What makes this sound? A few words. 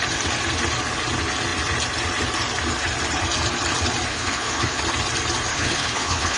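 cooking pot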